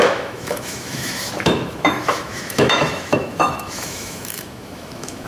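Metal tools and bolts clinking: about ten sharp clicks and knocks, some with a short metallic ring, from a socket, ratchet and small 8 mm bolts being handled while the water pump pulley is unbolted.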